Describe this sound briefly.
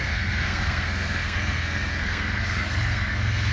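A large flock of birds calling together overhead, a steady dense chatter of many voices.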